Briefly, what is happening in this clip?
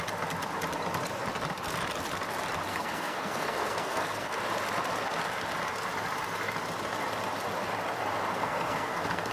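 LGB G-scale model train running on its track, heard close up from a car riding on the train: a steady whir of the locomotive's electric drive and the wheels on the rails, with scattered light clicks from the track.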